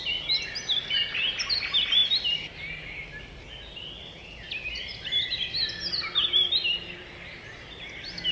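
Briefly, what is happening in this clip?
Birds chirping and singing.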